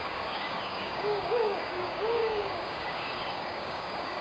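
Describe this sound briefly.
Owl hooting: a series of short hoots that rise and fall in pitch over a steady background hiss.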